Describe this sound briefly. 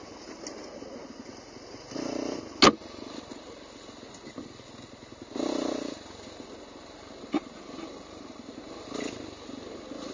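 Off-road dirt bike engine running while riding a trail, the engine note swelling and dropping repeatedly with bursts of throttle.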